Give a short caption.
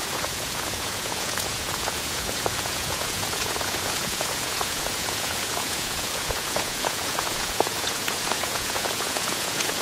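Steady rain: an even hiss with many single drops ticking through it.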